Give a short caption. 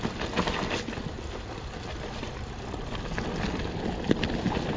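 Mongoose Ledge X1 full-suspension mountain bike running down a steep dirt trail: tyres rolling over dirt and dry leaves, with the bike rattling in scattered clicks and knocks over a steady low rumble.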